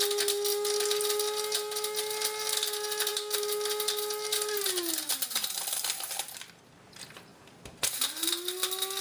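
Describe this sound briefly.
Small electric blade coffee grinder grinding crisp dehydrated sweet potato sheets into powder, the dry pieces rattling against the blade.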